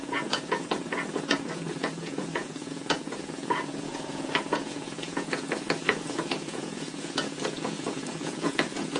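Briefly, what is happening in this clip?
Banana slices sizzling in hot ghee in a nonstick pan while a wooden spatula stirs and turns them, with frequent sharp taps and scrapes of the spatula against the pan.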